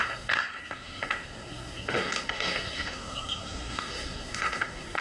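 Plastic chick feeder being handled and twisted onto its base: a series of sharp plastic clicks and knocks, loudest about half a second in and again in a quick run near the end.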